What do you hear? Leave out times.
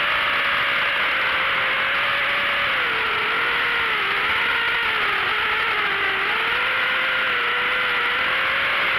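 ZMR 250 FPV racing quadcopter's brushless motors and propellers whining without a break, the pitch dipping and rising again and again with throttle changes. Heard up close from the camera on board.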